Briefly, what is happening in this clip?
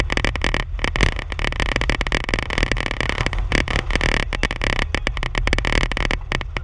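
Oval-track race car's engine running hard, heard from inside the car, with a steady rumble that keeps breaking up in rapid dropouts.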